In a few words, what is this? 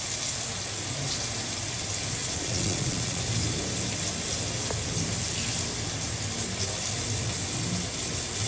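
frying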